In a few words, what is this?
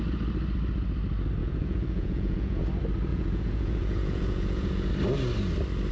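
motorcycle engine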